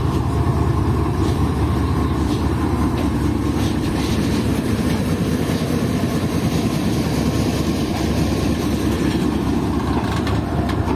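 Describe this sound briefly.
GE diesel-electric locomotive pulling a passenger train slowly past, its engine running with a steady low drone that grows louder as it comes near.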